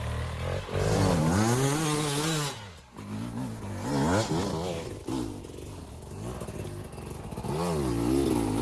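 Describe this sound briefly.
Hard enduro dirt bikes climbing a steep, muddy wooded slope. Their engines rev hard and drop off again and again as the riders work the throttle for grip, with the pitch rising and falling all through. Several bikes pass in turn.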